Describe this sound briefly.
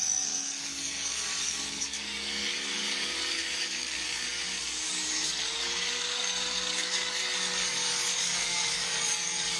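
Angle grinder cutting through a motorcycle exhaust pipe: a loud, steady grinding whose motor pitch wavers as the disc bites into the metal.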